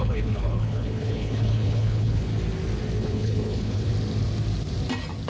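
Mutton keema sizzling in oil on a large iron tawa griddle, over a steady low hum. Near the end, metal spatulas start striking the griddle in quick clanks: the chopping that gives takatak its name.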